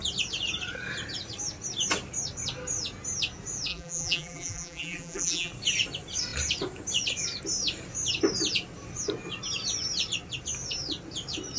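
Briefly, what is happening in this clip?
Chicks peeping.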